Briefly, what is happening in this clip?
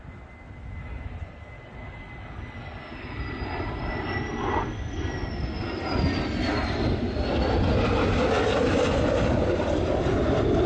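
Fighter jet flying past.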